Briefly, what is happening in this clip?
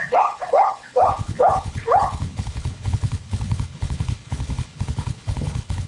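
Zebra barking call.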